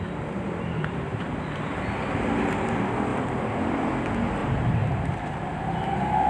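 Handheld heat gun blowing steadily as it heat-shrinks window tint film onto a car's rear glass, mixed with passing road traffic that swells in level, with a humming tone rising toward the end.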